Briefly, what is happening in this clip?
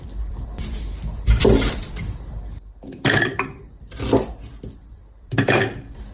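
Kitchen knife cutting leeks on a wooden cutting board.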